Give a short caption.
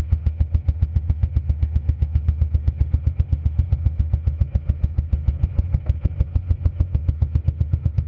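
Motorcycle engine running steadily while riding, with a rapid, even throbbing.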